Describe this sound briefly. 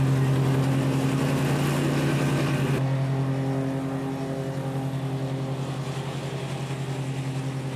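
Dixie Chopper Blackhawk zero-turn mower's 22-horsepower Kawasaki V-twin running steadily as the mower drives across the lawn.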